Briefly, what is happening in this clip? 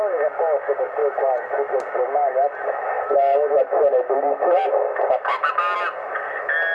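Lower-sideband voice of another amateur station received on 40 metres through the Bitx40 kit transceiver's upgraded speaker: thin, narrow-band speech over a steady hiss.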